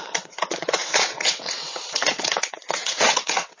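Clear plastic figure packaging crinkling and clicking as it is handled and opened, a run of irregular sharp clicks and rustles.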